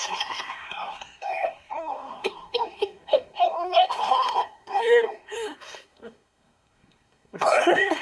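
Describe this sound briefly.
A baby laughing in bursts of quick, rapidly repeated laughs.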